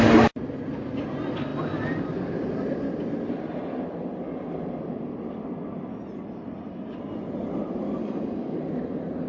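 Steel inverted roller coaster train running along its track: a steady low rumble that swells a little near the end. Before it, a louder burst of other sound cuts off abruptly half a second in.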